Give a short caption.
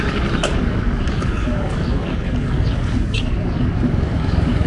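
Street traffic: a steady low rumble of motor vehicles.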